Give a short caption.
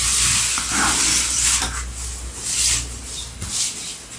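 Plastic Lego bricks handled and turned: faint rubbing and scuffing of hands on the model as it shifts on the tabletop, with a few light clicks.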